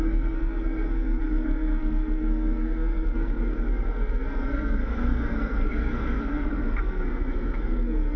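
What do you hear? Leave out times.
Jeep Wrangler engine pulling at low revs on an off-road course, its pitch slowly rising and falling as the throttle is eased on and off, over a steady heavy low rumble.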